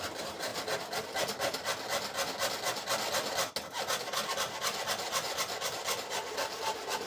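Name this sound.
fret saw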